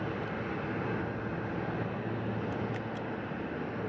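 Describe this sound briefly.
Boeing 747-400's jet engines running at taxi power.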